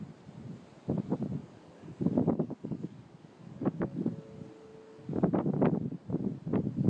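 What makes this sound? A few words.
wind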